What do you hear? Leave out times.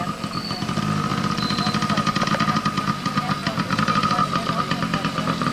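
A child's small dirt bike engine running at low throttle with a rapid, even pulsing note.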